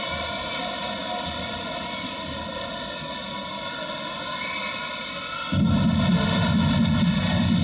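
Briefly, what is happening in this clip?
Basketball arena crowd noise.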